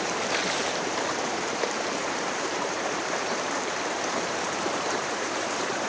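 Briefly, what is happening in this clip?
River water flowing steadily over a stony bed: an even, continuous rushing of current.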